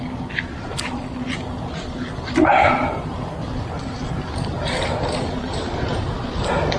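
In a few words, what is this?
sigh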